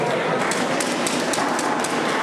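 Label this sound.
applause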